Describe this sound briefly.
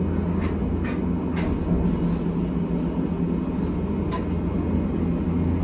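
Hankai Tramway streetcar running on its rails, heard from inside the car: a steady low hum and rumble.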